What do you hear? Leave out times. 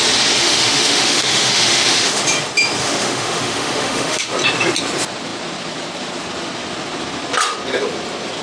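Kitchen work sounds.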